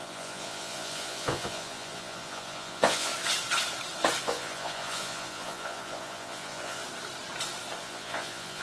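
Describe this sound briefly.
Silicone spatula stirring and scraping a butter-flour roux around a stainless steel pot, over a steady sizzle of the roux cooking.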